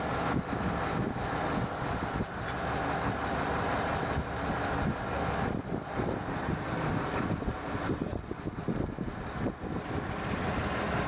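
A fishing boat's engine running steadily, with scattered knocks and clatter on deck.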